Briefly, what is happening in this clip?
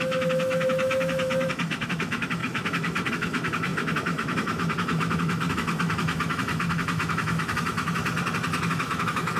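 Miniature steam locomotive hauling passenger cars past at speed, with a fast, steady chuff of exhaust beats.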